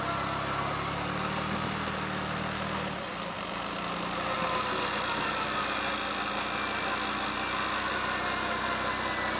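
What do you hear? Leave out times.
Land Rover Defender's engine running steadily under load, with a thin whine that slides up and down in pitch as its winch hauls the truck up the slope.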